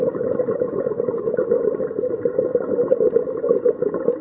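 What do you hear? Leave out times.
Scuba diver's regulator breathing heard underwater.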